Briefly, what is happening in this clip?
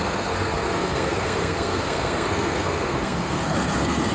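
Steady rush of a small waterfall and mountain stream cascading over rocks.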